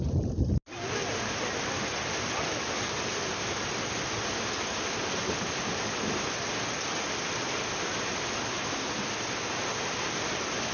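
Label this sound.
noise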